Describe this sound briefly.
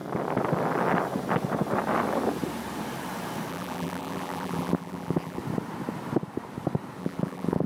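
A car driving, heard from inside the cabin: steady road and wind noise with scattered small knocks, and indistinct voices.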